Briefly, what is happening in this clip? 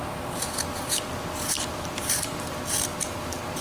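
Carving knife slicing chips off a hand-held wooden figure.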